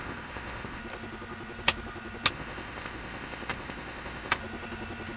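Chef's knife chopping tomatoes on a plastic cutting board: about five sharp, irregular knocks of the blade striking the board, the last and loudest as the knife is laid down on the wooden table. A faint steady hum underneath.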